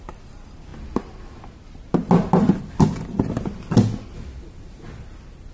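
Light knocks and taps of plastic as a hand handles the grey plastic sink basin of a wooden toy kitchen: a few scattered taps, a cluster of louder knocks about two seconds in, and one last knock a little over a second later.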